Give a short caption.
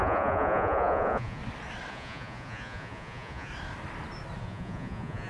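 Airbus A380's four jet engines running loud.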